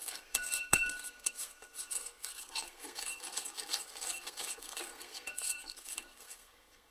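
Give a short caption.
Metal wire whisk beating a wet chocolate mixture of butter, cocoa and milk in a bowl: a steady run of quick scraping clicks of the wires against the bowl.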